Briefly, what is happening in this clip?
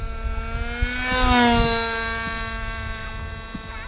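Sporter .46 radio-controlled model airplane's small engine running at high revs as a steady high-pitched drone.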